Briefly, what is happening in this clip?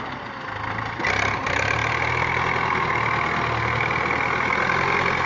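Farm tractor's diesel engine running steadily under load while it pulls a disc harrow through freshly dug soil.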